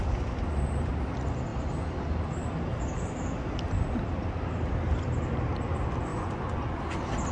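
Steady, low outdoor background rumble with no distinct events.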